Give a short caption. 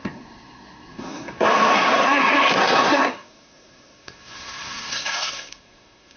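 Inkjet printer running a print job. A few clicks and a short whirring whine come first.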